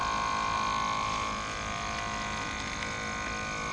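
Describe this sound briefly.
Battery-powered bait-bucket aerator: a few clicks and knocks as it is handled.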